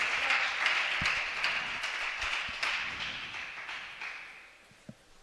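Small group of spectators applauding a won point in a table tennis match, the clapping fading out over about four seconds. A few soft knocks follow near the end.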